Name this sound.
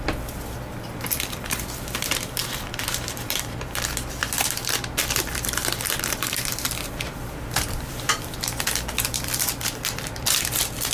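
packaging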